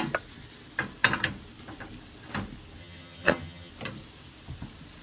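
A wooden spatula knocking and scraping against a stainless-steel skillet as potato hash is stirred: several separate sharp knocks, most of them in the first four seconds.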